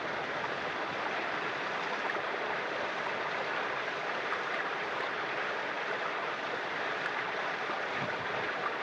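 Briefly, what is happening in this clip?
Water flowing steadily from a spring-fed holy well, a continuous even rush.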